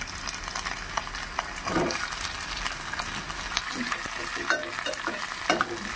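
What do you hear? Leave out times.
Curry frying and sizzling in a pan, with a spatula stirring and scraping against the pan in many short clicks.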